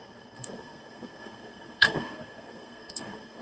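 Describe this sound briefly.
A few faint, isolated clicks from a computer keyboard and mouse.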